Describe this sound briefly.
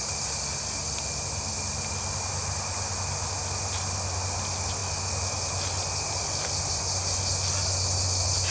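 A steady, high-pitched chorus of insects chirring in vegetation, with a low steady hum underneath that shifts pitch now and then.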